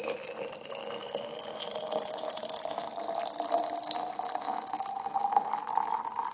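Liquid being poured in a steady stream into a mug, the pitch of the filling rising steadily as the mug fills up.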